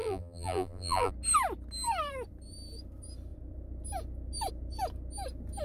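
Samoyed puppy whimpering: a run of short, high whines that each fall in pitch, two or three a second, with a pause of about a second and a half in the middle. A low, steady car-cabin rumble runs underneath.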